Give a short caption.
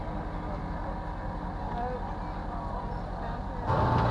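Racing powerboat engines running at high revs as the boats speed across the lake, a steady high-pitched engine drone.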